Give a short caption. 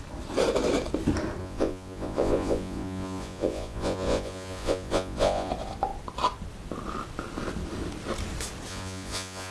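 Fingers and fingernails scratching, rubbing and tapping over a small wooden bowl, making a scattering of soft scrapes and light taps.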